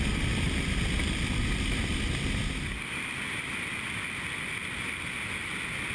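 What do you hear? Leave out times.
De Havilland Tiger Moth's four-cylinder Gipsy Major engine running steadily in flight, with the rush of slipstream air.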